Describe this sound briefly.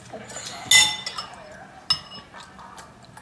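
Spoons clinking against bowls during a meal.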